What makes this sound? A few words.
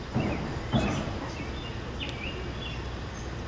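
train horn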